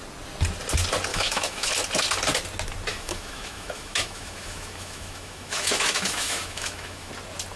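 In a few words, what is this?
rustling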